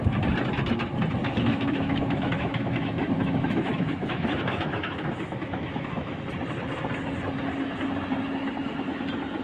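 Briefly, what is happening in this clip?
JCB 225 tracked excavator moving, its diesel engine running with a steady drone under dense clanking of the steel track links as they churn through shallow muddy water.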